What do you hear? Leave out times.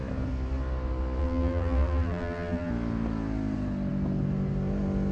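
1993 Suzuki GS500E's air-cooled parallel-twin engine through a Takkoni slip-on exhaust with its dB-killer fitted, heard from the rider's seat while riding hard.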